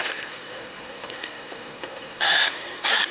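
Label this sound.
power driver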